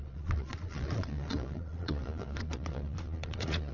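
Scattered small clicks, knocks and rustles from hands working snowmobile clutch parts, with clothing brushing near the microphone, over a steady low hum.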